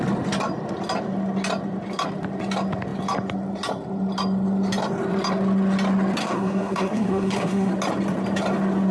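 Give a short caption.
Mountain coaster cart running along its steel rail, with a steady low hum and rapid, irregular clicking and rattling from the wheels and track.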